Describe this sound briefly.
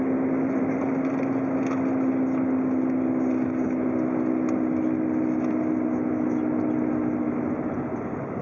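A car driving along a street: a steady engine hum over road and tyre noise.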